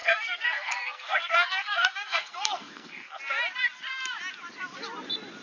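Several high-pitched voices calling and shouting across a soccer field, overlapping and indistinct, with a few sharp knocks among them.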